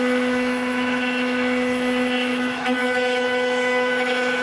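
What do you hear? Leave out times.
Spindle motors of a CNC wood router with a rotary axis, cutting while they carve turned wooden balusters.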